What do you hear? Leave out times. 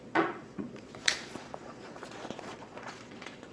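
Dry-erase marker writing on a whiteboard: a run of short scratchy strokes and taps.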